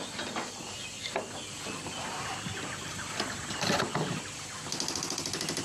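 An orangutan handling a door's lock and fittings: scattered knocks and clicks of metal and wood, then a fast, even rattle from about four and a half seconds in.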